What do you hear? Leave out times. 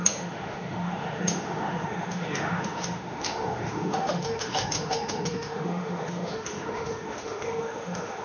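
A spatula scrapes and stirs a thick gram-flour (besan) and ghee paste around a coated kadai in quick, repeated rasping strokes.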